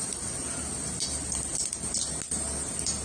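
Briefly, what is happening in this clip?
Spice seeds crackling and spitting in hot oil in a wok.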